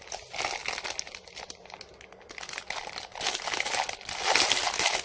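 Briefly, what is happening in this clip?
Clear plastic wrapping crinkling as it is handled, in several irregular bursts with quiet gaps between.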